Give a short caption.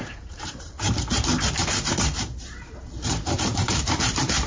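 Raw broccoli florets grated by hand on a small metal grater against a ceramic bowl: quick, rhythmic rasping strokes in two runs.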